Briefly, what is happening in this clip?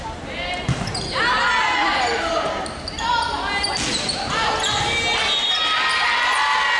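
A volleyball being struck again and again during a rally in an echoing gymnasium.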